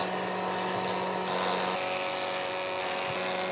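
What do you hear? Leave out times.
Band saw blade cutting through logs and a block of wood, in a series of short clips that change abruptly.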